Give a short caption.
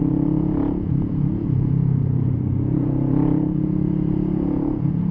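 Honda Rebel 500's 471 cc parallel-twin engine running through a custom full-system exhaust while riding, its pitch rising and dropping in steps several times as the revs change.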